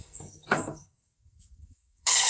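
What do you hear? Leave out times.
Rexon electric miter saw running and crosscutting a wooden board in two goes.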